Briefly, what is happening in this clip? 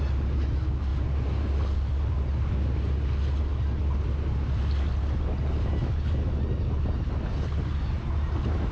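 Cobia 237 boat under way: heavy wind buffeting on the microphone over a steady low rumble and the rush of water past the hull.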